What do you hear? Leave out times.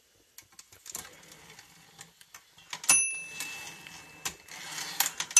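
A Hermes 3000 typewriter's carriage being moved by hand, with small clicks and rattles.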